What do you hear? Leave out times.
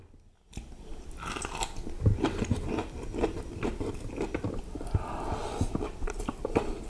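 Close-up chewing and crunching of crispy deep-fried chicken and rice.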